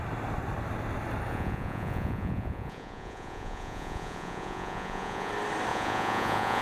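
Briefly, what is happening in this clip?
Fiat Freemont SUV driving by on a road.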